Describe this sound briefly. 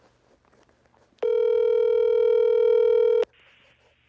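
Telephone ringback tone, the ringing a caller hears while a call rings through.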